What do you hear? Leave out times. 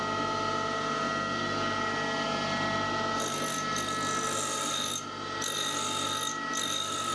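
Small tool grinder switched on.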